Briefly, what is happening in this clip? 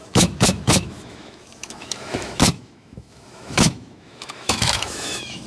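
Pneumatic coil roofing nailer firing nails through valley metal flashing into the roof deck.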